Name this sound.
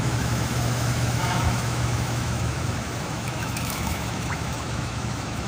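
motor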